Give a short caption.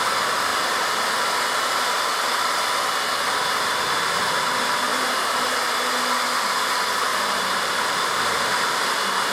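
Two handheld electric car polishers with foam pads running on a car's painted hood, polishing the paint: a constant motor whine with a steady high tone.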